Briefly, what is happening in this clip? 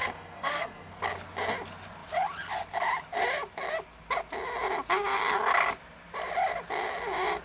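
Baby yellow-naped amazon parrot making a run of short, repeated calls that rise and fall in pitch.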